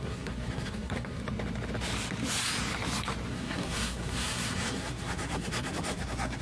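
China marker (grease pencil) scraping across drawing paper in quick, short back-and-forth strokes, coming faster in the second half.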